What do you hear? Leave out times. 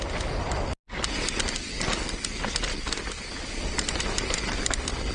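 Mountain bike riding down a dirt trail: wind rushing over the microphone and tyres running over loose dirt, with a constant patter of clicks and rattles from the bike over the bumps.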